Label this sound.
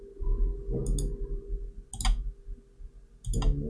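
computer mouse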